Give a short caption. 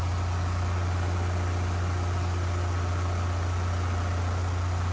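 Loud, steady cockpit drone of a 1951 Cessna 170A in cruise: its six-cylinder Continental engine and propeller run at constant power, with a strong low hum under the engine and wind noise, heard inside the cabin.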